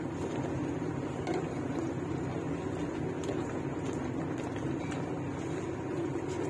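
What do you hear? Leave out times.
A slotted metal spatula knocking and scraping against a large metal pot now and then while torn flatbread is stirred into a stew, over a steady low hum.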